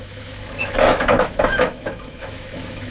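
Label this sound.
bicycle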